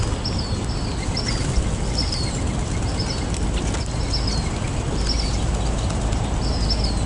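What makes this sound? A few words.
bird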